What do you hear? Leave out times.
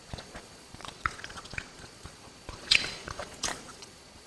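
A person eating by hand, chewing with lip smacks and wet mouth clicks, with a few sharper, louder smacks scattered irregularly among the smaller ones.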